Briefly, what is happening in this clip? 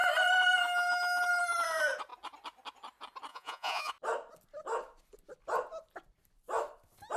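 A run of farm-animal calls.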